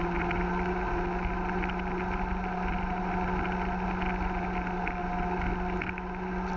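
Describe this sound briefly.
Hison 1400 cc mini jet boat's engine running under way at a steady pitch, with a constant rush of water and wind.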